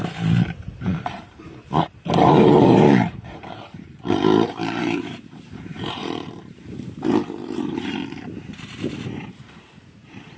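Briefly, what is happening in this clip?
Tigers growling and snarling at each other over a kill.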